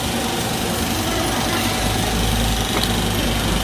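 An engine idling steadily close by, its low rumble growing stronger about halfway through.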